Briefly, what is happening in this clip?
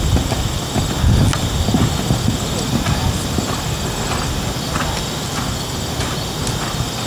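Hoofbeats of a horse cantering on an arena's sand footing, scattered and dull, with a few louder knocks.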